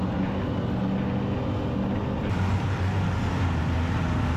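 Snowmobile engine running steadily at travel speed, heard from the machine itself, with track and wind noise over it.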